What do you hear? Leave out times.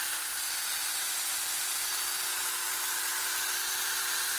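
Saker cordless mini chainsaw running at a steady speed with its chain spinning free, not cutting anything. Its electric motor gives an even whir with a steady hum under it.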